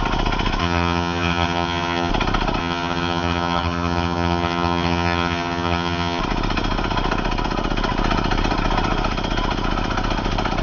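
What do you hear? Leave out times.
Horizontal hydraulic-and-pneumatic quarry drilling machine drilling into rock, its pneumatic drill hammering steadily and unbroken.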